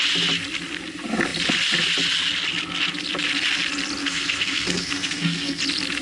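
Sea water rushing and splashing along the hull of a sailboat heeled under sail, with a steady low hum underneath.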